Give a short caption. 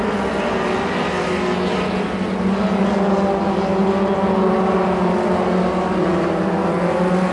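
Several mini stock race cars' four-cylinder engines running laps on a dirt oval. Their pitch rises and falls as the cars accelerate down the straights and lift for the turns, with several engines sounding at once.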